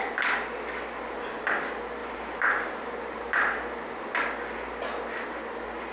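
Five sharp taps or clicks, roughly one a second, each ringing briefly, with a weaker sixth near the end.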